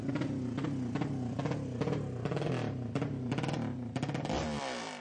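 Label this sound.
motorcycle engine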